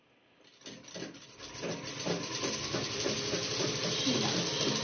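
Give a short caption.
Sewing machine stitching fabric.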